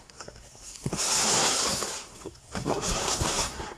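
A cardboard boot box being opened and the thin plastic bag inside rustling and crinkling, in two noisy spells: one from about a second in, and a shorter one near three seconds.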